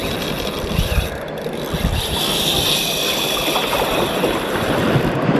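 Wind on the microphone and shallow sea water washing around the wading angler's legs. A faint, steady high whine comes in around the middle.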